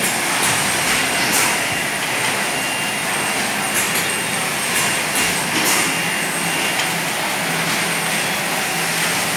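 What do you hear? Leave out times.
Mineral water bottling line running.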